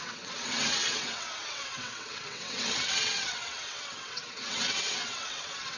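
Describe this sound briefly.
Electric drill boring holes in ceramic wall tile one after another.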